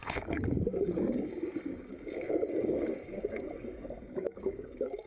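A sharp splash as a person jumps into the sea, followed by muffled bubbling and churning water heard from underwater.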